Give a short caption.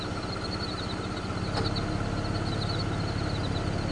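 Rural outdoor ambience.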